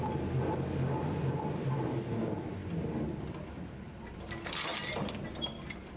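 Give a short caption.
Manitowoc 4600 dragline at work: the machine's engine runs steadily under load while the bucket's drag chains clank and rock knocks and scrapes against the steel bucket in several bursts.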